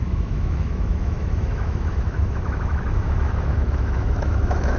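Radio-controlled N250 model airplane's motors and propellers running as it takes off, under a heavy, uneven low rumble of wind on the microphone, with a thin steady high whine.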